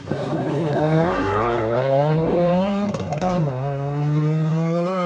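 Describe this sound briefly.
Rally car engine revving hard, its pitch climbing and dropping again and again as it accelerates and lifts.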